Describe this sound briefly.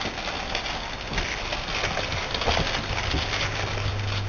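Rustling and crackling of a bedspread as two French Bulldog puppies scuffle and play on it.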